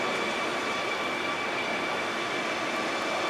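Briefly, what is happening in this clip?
MD 902 Explorer air ambulance helicopter climbing away overhead after take-off.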